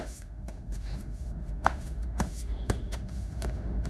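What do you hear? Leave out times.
A deck of tarot cards being shuffled by hand: soft rustling of the cards with irregular sharp snaps as cards slap against each other.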